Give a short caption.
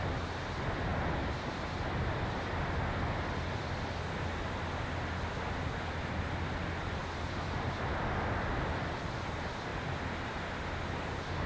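Steady rush of wind and airflow over a tail-mounted camera on an electric Sonex Xenos airplane, with a low steady hum beneath it. The noise swells and eases gently.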